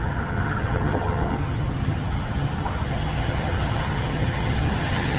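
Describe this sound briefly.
Insects chirping in a steady, even pulse.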